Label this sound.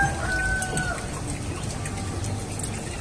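rooster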